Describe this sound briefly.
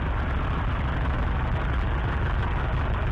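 1977 Massey Ferguson 575 tractor's 3.9-litre four-cylinder diesel engine idling steadily, heard close up.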